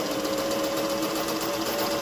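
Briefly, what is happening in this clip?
Singer 401A Slant-O-Matic sewing machine stitching cloth with a stitch pattern cam fitted. It runs briefly, pauses for a moment.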